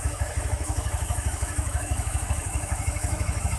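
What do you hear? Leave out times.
Honda Vario 125 scooter's single-cylinder fuel-injected engine idling steadily with even firing pulses. Its air-filter box is open and the intake is being cleaned with carburettor-cleaner spray.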